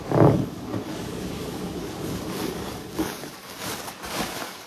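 Rustling and crinkling of packaging material as the next item is lifted out of the box and unwrapped, with a louder rustle about half a second in and brighter crinkles in the second half.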